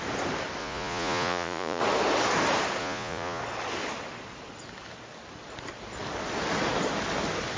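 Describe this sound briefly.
Small waves breaking and washing up onto a sandy beach.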